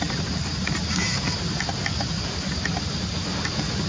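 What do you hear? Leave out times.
Outdoor ambience with a steady low hum and a steady high-pitched drone, scattered light clicks and rustles, and a few short whistled calls, each sliding down in pitch and levelling off.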